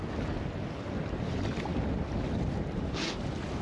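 Wind buffeting the microphone over the steady rush of a shallow stream, with a short scuff about three seconds in.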